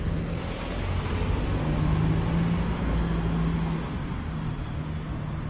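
A motor vehicle passing on the road: a steady engine hum over tyre noise that builds toward the middle and eases off toward the end. A single sharp knock comes right at the start.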